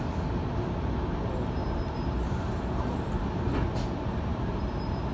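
Steady rumble of a Sydney Trains electric suburban train running through an underground station, heard from inside the carriage, with a faint click about three and a half seconds in.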